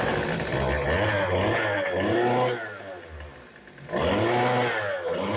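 Two-stroke string trimmer engine running on a freshly fitted carburetor, revved with the throttle so its pitch rises and falls, dropping back lower for about a second and a half midway before being revved up again. The uneven running means the new carburetor needs a little adjustment.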